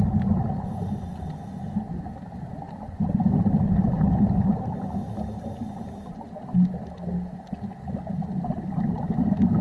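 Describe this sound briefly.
Scuba regulator exhaust.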